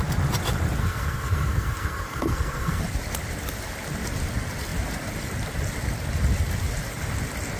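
A rushing stream with wind rumbling on the microphone, under a few faint crisp crackles. One sharp knock sounds about two and a half seconds in.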